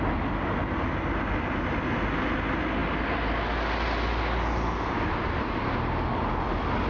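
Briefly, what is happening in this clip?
Road traffic on a roundabout: cars and a van driving past close by, a steady mix of engine and tyre noise.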